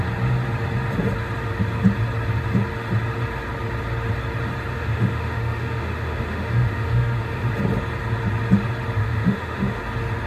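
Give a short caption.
Voron 3D printer printing: a steady hum and whir of its fans.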